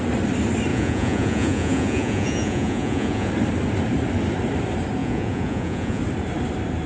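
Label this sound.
train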